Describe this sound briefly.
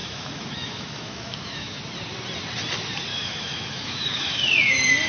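Outdoor ambience.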